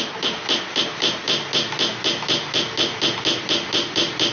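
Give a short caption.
Plastic French press plunger pumped rapidly up and down through milk to froth it, each stroke a sharp clack. A couple of single strokes come first.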